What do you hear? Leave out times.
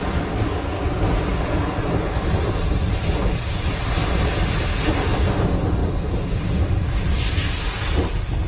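Strong storm wind buffeting the microphone over heavy surf breaking against rocks and a seawall, a dense, steady rush that swells and eases with the waves.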